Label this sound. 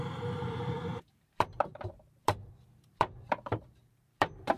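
gas torch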